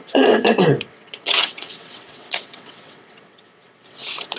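A person coughing once, about half a second in, followed by a few faint clicks and a brief rustle near the end.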